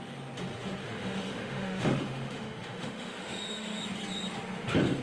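Valkyrie humanoid robot's electric joint motors humming, the low tones shifting as it moves, with two thuds of its feet coming down on plywood, about three seconds apart.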